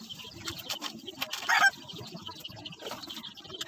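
Scattered light clicks and taps of hand work on a Rusi Chariot 275's differential, with a brief, louder bird call about one and a half seconds in.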